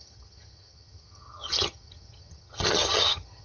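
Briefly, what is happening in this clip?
Eating noodle soup: quiet chewing and mouth clicks.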